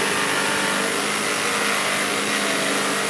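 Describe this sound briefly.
Electric drill running a homemade sanding drum, its motor whine dipping and recovering in pitch several times.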